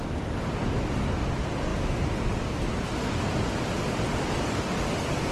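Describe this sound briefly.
Ocean surf washing steadily onto a beach, mixed with wind buffeting the microphone.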